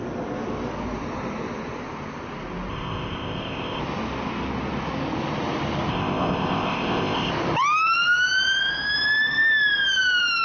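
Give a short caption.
A fire engine's diesel engine and road noise building up.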